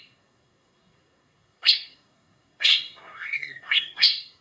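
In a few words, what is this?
bird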